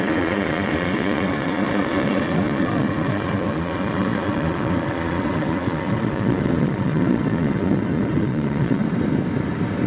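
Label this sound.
hum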